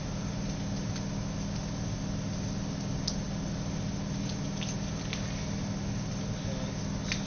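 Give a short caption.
Steady low background hum.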